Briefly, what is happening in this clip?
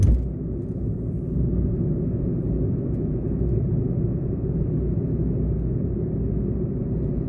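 Steady low road and engine rumble of a car driving on a paved road.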